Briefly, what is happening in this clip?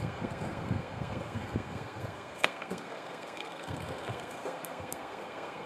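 Thick, soapy liquid being stirred and worked in a large mixing bowl.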